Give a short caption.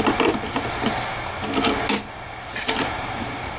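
Scattered sharp clicks and taps of a processor being seated in a motherboard CPU socket.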